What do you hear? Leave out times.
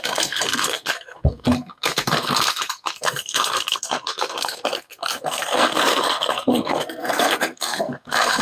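Packaging being handled while engine parts are unboxed.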